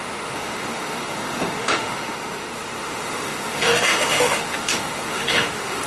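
Metal kitchenware clinking and knocking around a stainless steel frying pan: a single sharp knock about two seconds in, a quick clatter of several clinks about four seconds in, then two more knocks, over a steady hiss.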